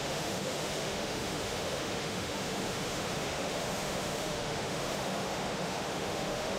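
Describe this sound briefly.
Hurricane-force wind buffeting the camera microphone: a loud, steady rush of wind noise mixed with the storm's surf, unbroken throughout.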